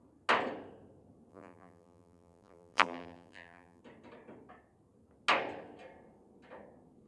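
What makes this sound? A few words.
hammer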